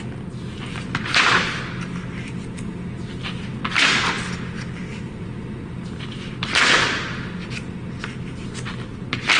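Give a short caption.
Pages of a thick glossy print magazine being turned by hand, one at a time.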